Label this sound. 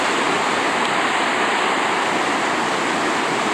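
river rapids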